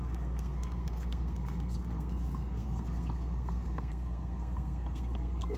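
Steady low outdoor rumble with scattered faint sharp taps and clicks, like tennis ball strikes and bounces on nearby hard courts.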